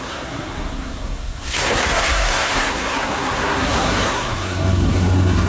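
Ocean waves washing, with a big surge about one and a half seconds in. About four and a half seconds in, a boat engine's steady low hum sets in and keeps going.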